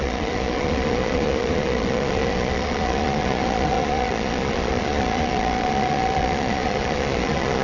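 Bitzer OSNA open-drive ammonia screw compressor running steadily: an even, loud mechanical hum with a couple of steady tones held through it.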